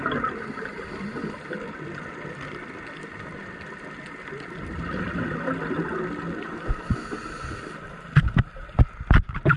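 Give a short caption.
Scuba diver breathing through a regulator, heard underwater.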